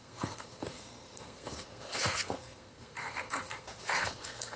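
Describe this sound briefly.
Cardboard retail box being opened by hand.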